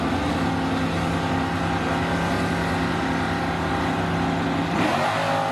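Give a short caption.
Two drag-race cars, a red COPO Camaro among them, running at the starting line.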